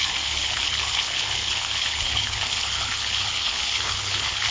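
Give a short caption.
Swimming-pool fountain jets spraying water that splashes steadily onto the pool surface, an even hiss of falling water.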